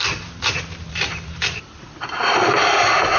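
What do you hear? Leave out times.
Table knife sawing through a veggie burger in a wholemeal sandwich thin on a plate: a quick run of crunchy scraping strokes.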